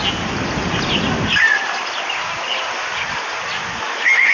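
Sparrows chirping in short, scattered calls, with a louder run of quick chirps near the end. A low rumble fills the first second and a half.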